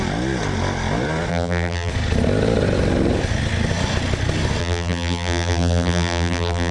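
Dirt bike engine revving up and down while riding a rocky trail, over a steady rush of noise; it gets louder about two seconds in.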